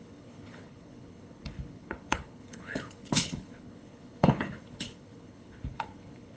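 Scattered light clicks and knocks of a small scoop and a silicone spatula against a plastic mixing bowl as colorant powder is tapped in and stirring begins. The two loudest knocks come about three and four seconds in.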